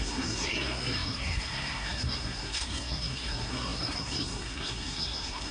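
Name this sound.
bird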